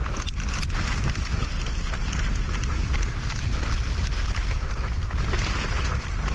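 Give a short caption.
Continuous wind buffeting on the microphone with a dense, uneven rattle, typical of an on-bike camera on a fast downhill mountain-bike run over rough, muddy ground.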